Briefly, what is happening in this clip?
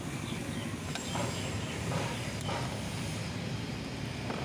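Steady hiss of an LPG gas burner heating a hand-held sandwich toaster, over a background of street traffic, with a few light clicks along the way.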